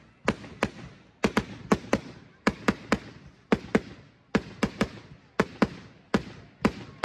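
A multi-shot firework cake firing a rapid run of sharp bangs, about three a second and often in quick pairs or threes, each with a short echo.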